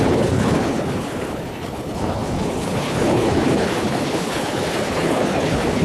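Ocean surf: a steady rush of waves washing in, swelling up twice and easing back.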